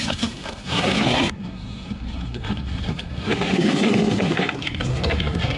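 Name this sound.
ice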